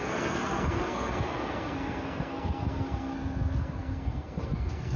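Outdoor background noise: a steady low rumble with irregular buffeting, a faint steady hum in the middle and a few light ticks near the end.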